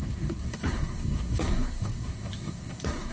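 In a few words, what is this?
concrete stamping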